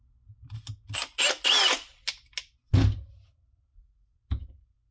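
Handling of a Milwaukee M18 FUEL hammer drill's plastic housing and parts: a run of clicks and rattles and a brief scraping noise, then a loud dull thump about three seconds in and a smaller thump about a second and a half later.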